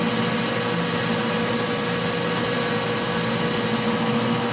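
Metal lathe running, slowly drilling into stainless steel with a 1-inch high-speed steel bit under liquid coolant. The sound is a steady machine hum with a constant whine and hiss, and the chips peel off the cut.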